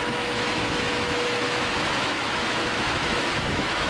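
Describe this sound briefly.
Christ Varius gantry car wash's drying blowers running: a loud, steady rush of air with a hum, as the dryer arch travels over the wet car.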